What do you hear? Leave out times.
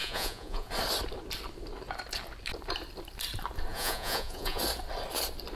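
Close-miked chewing and mouth sounds of a person eating braised pork belly with preserved mustard greens and rice, with many short clicks throughout.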